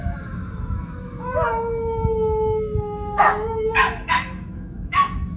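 Dog howling: one long howl that slowly falls in pitch for about four seconds, joined partway through by a second, higher voice, then several short yips near the end.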